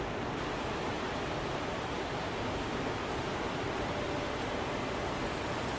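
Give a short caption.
The fast-flowing River Dee pouring over the Horseshoe Falls weir: a steady rush of water.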